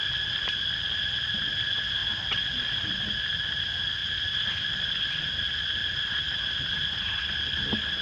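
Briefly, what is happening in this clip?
Steady, continuous high-pitched drone of forest insects, holding two even pitches throughout, with a few sharp clicks scattered through it.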